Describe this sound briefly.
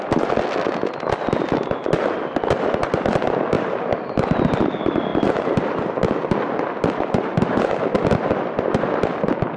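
Dense, continuous barrage of fireworks, with rapid bangs and crackling from many going off at once. A few falling whistles sound over it.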